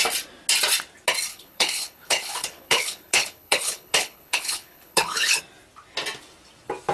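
A metal kitchen utensil scraping and knocking against a hard surface in short, quick strokes, about two to three a second, with a short pause about two-thirds of the way in.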